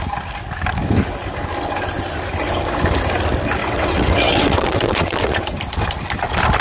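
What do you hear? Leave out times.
Bicycle riding over rough asphalt, heard from a handlebar-mounted phone: a low rumble of road and wind with irregular rattles and knocks from the bike, which the rider puts down to the gears.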